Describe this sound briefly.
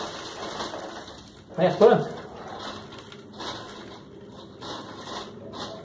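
Dry mealworm culture substrate pouring out of a styrofoam box onto a mesh sieve and being stirred by hand: a dry rustling with many small clicks from the grains and pieces.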